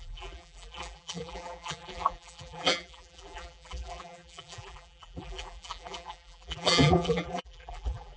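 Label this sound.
dough mixing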